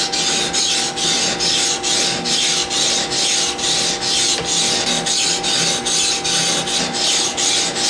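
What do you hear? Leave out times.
Edge Pro 400-grit sharpening stone on its guide rod, stroked back and forth across the steel edge of clamped poultry shears.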